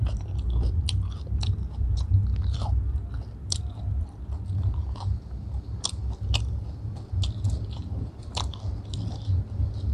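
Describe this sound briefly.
Close-up chewing of a mouthful of chicken biryani and fried chicken, with many short wet mouth clicks and smacks throughout, over a low steady hum.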